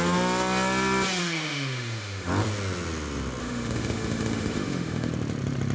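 ECHO (Kioritz) 2501 brush cutter's small two-stroke engine revving high, then the throttle is let off about a second in and the pitch falls to a steady idle. A single sharp click comes as it settles.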